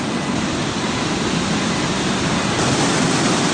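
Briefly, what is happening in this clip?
Wind rushing steadily and buffeting the microphone in gusts.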